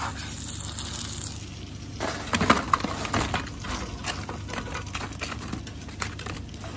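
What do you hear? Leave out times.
Café kitchen clatter.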